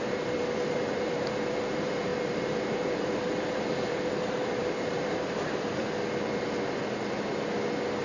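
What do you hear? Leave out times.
Steady cabin noise inside an Airbus A318 airliner heard from a window seat beside the wing: engine drone and airflow hiss with a low hum and a higher whine.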